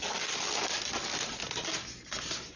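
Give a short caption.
A long latex twisting balloon being twisted and handled, the latex rubbing against itself and the hands in quick, noisy scrapes as the monkey's back legs are formed.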